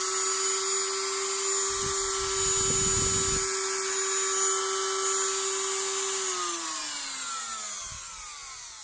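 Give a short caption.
Krisbow IRDGS1 mini rotary grinder running free with no load at speed setting 4, a steady high whine.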